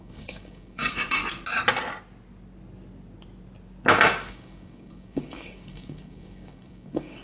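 Stainless steel chopsticks clinking and scraping against a ceramic rice bowl as rice is picked up: a quick cluster of clinks about a second in, another single clink near the middle, then faint small taps.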